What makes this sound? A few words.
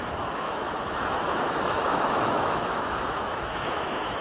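ocean waves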